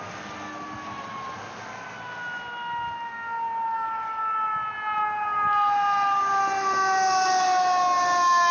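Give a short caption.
Fire engine siren approaching.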